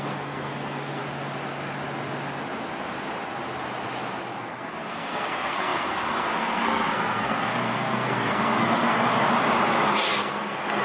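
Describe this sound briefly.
Street traffic dominated by heavy truck engines.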